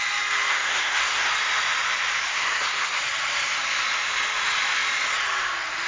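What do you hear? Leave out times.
Handheld electric rotary polisher with a foam pad running at speed against a plastic headlight lens, buffing it in a headlight restoration.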